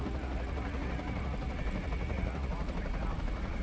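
Helicopter in flight, heard close up from a camera mounted on its fuselage: loud, steady rotor and engine noise with a thin steady high whine over it.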